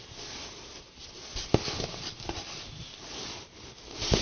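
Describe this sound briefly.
Hands rummaging among folded cloth tablecloths packed in a cardboard box: soft rustling of fabric and cardboard, with several short, sharp knocks and clicks.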